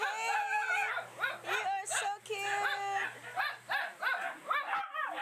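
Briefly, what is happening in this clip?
Dogs whining and yipping in quick, high-pitched calls, with a couple of long held whines.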